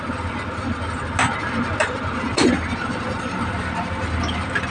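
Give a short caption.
Small plastic toy accessories being set down on a plastic toy vanity.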